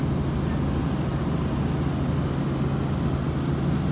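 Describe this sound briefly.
Helicopter in steady flight: a loud, unbroken drone of engine and rotors with a constant low hum.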